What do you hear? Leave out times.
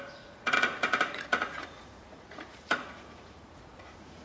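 Scattered knocks and clinks of hands handling parts and tools on the rider's engine.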